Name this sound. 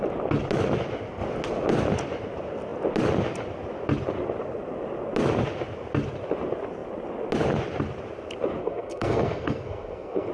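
firework cake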